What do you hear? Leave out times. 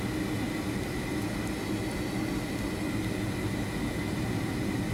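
Boeing 757-300 jet engines at low taxi power, heard inside the cabin over the wing: a steady rumble with a steady high whine.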